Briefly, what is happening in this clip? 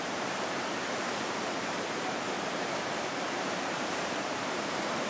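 Glacial river white water rushing and churning through a narrow lava gorge at the Barnafoss waterfall.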